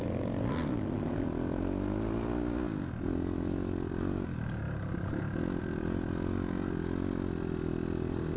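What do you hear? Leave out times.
Dirt bike engine running under a rider, its pitch rising and falling with the throttle.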